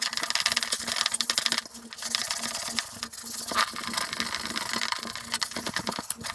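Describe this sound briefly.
Wet abrasive scrubbing pad rubbing back and forth over a silver plate in citric-acid solution, a continuous scratchy, wet swishing in repeated strokes. This is the scrub that strips the oxidation from the silver.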